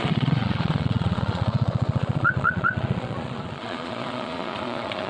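A vehicle engine running close by with an even, rapid pulse, easing off a little under four seconds in. Three quick rising chirps come about two and a half seconds in.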